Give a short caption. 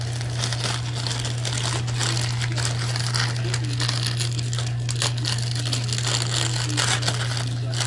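Thin clear plastic bag crinkling and rustling in irregular crackles as hands handle it and work it open, over a steady low hum.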